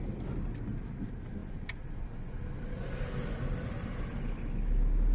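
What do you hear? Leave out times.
Car on the move: a steady low rumble of engine and road noise.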